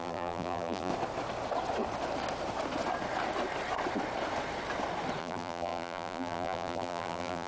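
Percheron draft horse walking in harness: hooves stepping on arena dirt, with irregular clinking from the metal trace chains dragging behind it.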